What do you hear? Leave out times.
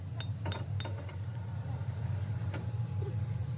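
A steel hammer strikes a freshly cast piston blank several quick times, each blow with a short metallic ring.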